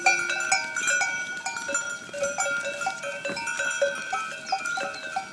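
Bells on a herd of goats clinking and clanking irregularly as the goats walk, faint.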